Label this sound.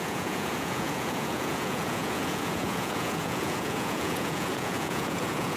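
waterfall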